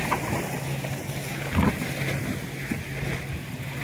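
A hinged bow seat lid on a fibreglass boat being handled: one short knock about two seconds in, over a steady low hum and light wind and water noise.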